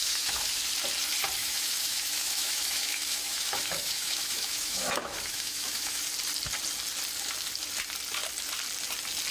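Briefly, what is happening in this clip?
Butter melting quietly in a nonstick frying pan, with a few small crackles.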